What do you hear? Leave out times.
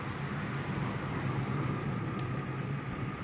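Steady engine drone and tyre noise on a wet road, heard from inside a moving car's cabin.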